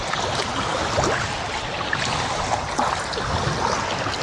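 Kayak paddling on the sea: water splashing and dripping from the paddle blades in small irregular plips, over a steady low rumble.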